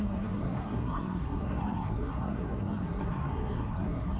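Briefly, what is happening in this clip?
Engine of a kapal kempang, a small wooden passenger motorboat, running steadily as a low, even hum.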